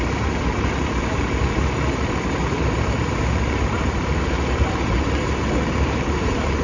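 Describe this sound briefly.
Articulated city bus engine idling at a stop, a steady low rumble that holds level throughout.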